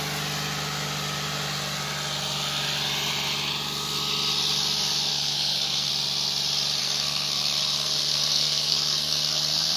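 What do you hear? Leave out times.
John Deere 5039D's three-cylinder diesel engine running hard and steady under heavy load as the tractor drags an implement through dry soil, with a steady hiss of churned dirt from the rear tyres.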